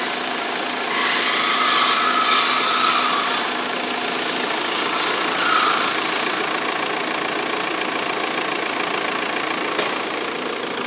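VW 1.9 TDI AFN four-cylinder turbodiesel running steadily at idle, with one sharp click about ten seconds in.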